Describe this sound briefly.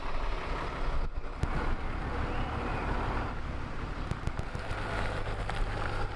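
Mercedes-Benz GLE 350d six-cylinder diesel SUV running: a steady low rumble with noise over it and a few light clicks.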